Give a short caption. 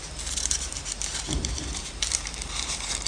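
Thin kite paper rustling and crinkling in faint on-and-off bursts as hands unfold and smooth a crumpled sheet.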